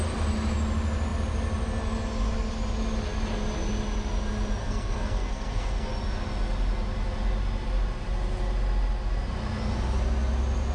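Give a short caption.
LGMG CMT96 off-highway dump truck's diesel engine running steadily while the truck is driven.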